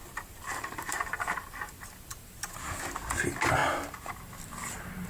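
Cables being handled and moved by hand: faint rustling with scattered light ticks and clicks, and one louder click with a brief rustle a little past halfway.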